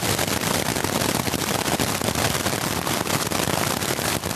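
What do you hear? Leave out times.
Heavy rain and hail pelting the Dyneema fly of a Durston X-Mid Pro 2+ tent, heard from inside: a loud, steady, dense clatter of countless sharp impacts on the fabric.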